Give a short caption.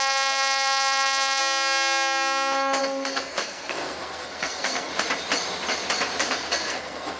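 Leslie RS-3L horn on an EMD SD40-2 locomotive, fouled, sounded in several long blasts, the last two the loudest with a short break between them.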